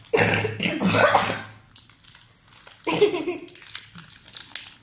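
Plastic chocolate-bar wrapper crinkling and crackling as it is torn open, mostly in the last second or so, after bursts of a child's laughter and voice.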